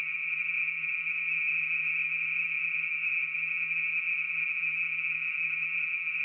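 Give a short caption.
Older Gentex SHG fire alarm horn strobe sounding a really loud, steady, continuous horn tone. It is powered directly for a test.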